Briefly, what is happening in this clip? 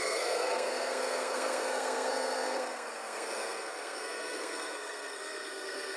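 Radio-controlled model tracked dumper (a Morooka crawler carrier) driving over gravel: a steady engine-like drone with rattling from its drive and tracks, the pitch falling and rising with its speed.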